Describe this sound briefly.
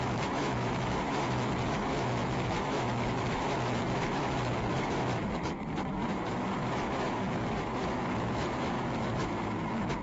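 Vintage wooden racing skiff's engine running hard at speed, very loud and steady, with the low engine note pulsing slightly as the hull rides the water. Heavy wind and spray noise rush over the bow-mounted microphone.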